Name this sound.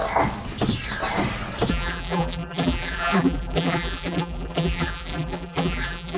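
rowing machine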